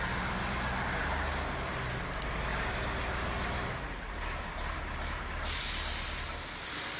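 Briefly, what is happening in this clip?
MAN KAT1 army truck's air-cooled diesel engine running under load as the truck climbs a steep ramp.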